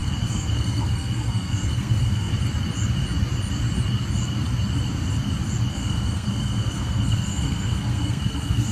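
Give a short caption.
Night insects singing in chorus: steady high trilling.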